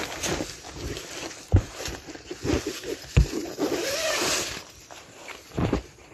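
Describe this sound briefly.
Tent fabric and clothing rustling as someone shifts and moves about inside a small tent, in irregular spells.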